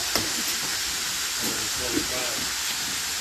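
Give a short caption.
Steady faint hiss of a small stream of water trickling down a sinkhole's rock wall.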